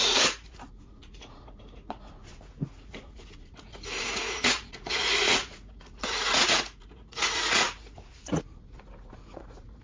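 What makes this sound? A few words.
power driver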